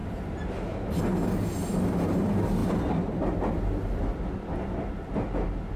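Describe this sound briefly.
Running sound inside a JR West 221 series electric train's motor car: a steady rumble from the wheels and traction gear, with scattered knocks from the wheels over rail joints.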